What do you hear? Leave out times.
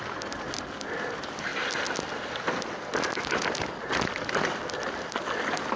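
Mountain bike tyres running over a wet, slushy road, a steady hiss broken by frequent rattles and knocks as the bike rolls over rough ground.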